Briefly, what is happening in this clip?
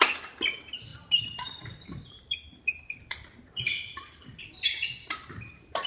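Badminton rally.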